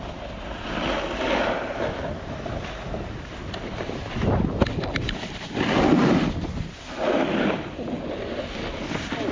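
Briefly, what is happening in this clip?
Skis scraping and carving on hard-packed, tracked snow.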